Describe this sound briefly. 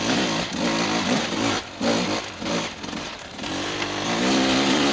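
Dirt bike engine heard from the rider's seat, its pitch rising and falling over and over as the throttle is worked along a rough trail, broken by frequent short knocks.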